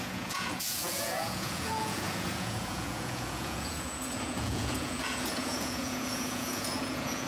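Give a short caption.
Mack LR garbage truck's engine running while its Heil Rapid Rail automated side-loader arm dumps a cart, with several sharp knocks as the cart is handled at the hopper.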